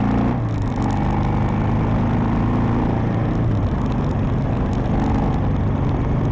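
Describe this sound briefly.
Harley-Davidson V-twin engine running under way, with wind rushing over the microphone.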